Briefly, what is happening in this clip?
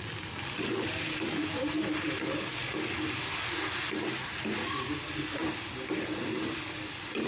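Pork and onion frying in oil in a metal wok, sizzling, as a metal spoon stirs and scrapes the pan with scattered clicks and clinks.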